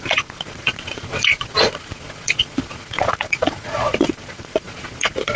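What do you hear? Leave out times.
Close-miked chewing and mouth sounds of someone eating mini meatballs in egg broth, with many irregular sharp clicks and a few soft thumps.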